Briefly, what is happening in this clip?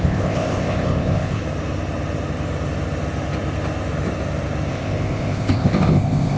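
Massey Ferguson 375 tractor's diesel engine labouring under load as it pulls a heavily overloaded sugarcane trolley. The engine note steps up and down as the throttle changes.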